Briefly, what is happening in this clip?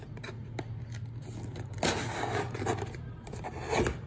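Cardboard and plastic packaging of a GoPro HERO7 White box being handled and opened: scraping, rustling and scattered light clicks.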